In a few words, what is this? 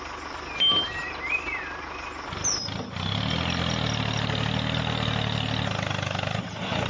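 bricks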